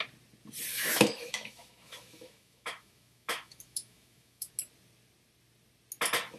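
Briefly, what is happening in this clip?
Computer mouse clicks and handling noises at a desk.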